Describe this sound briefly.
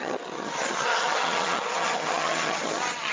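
Several small hatchback autocross race cars racing on a dirt track, their engines revving up and down as they pass and overlap one another.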